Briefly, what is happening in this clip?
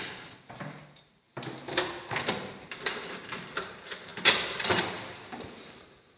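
An interior door being opened and knocked against, with a run of loud clattering knocks.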